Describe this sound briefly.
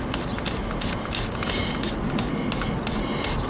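Spin-on oil filter on a forklift's four-cylinder engine being unscrewed by hand: many small irregular clicks and faint scraping over a low steady hum.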